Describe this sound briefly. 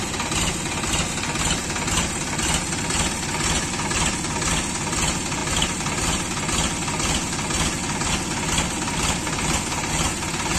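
Sonalika tractor's diesel engine idling steadily, its firing beat coming through as a regular knocking pulse.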